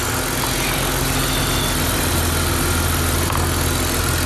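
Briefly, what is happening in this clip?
BMW E46's M52TU 2.5-litre straight-six petrol engine idling steadily, with a few faint clicks scattered through.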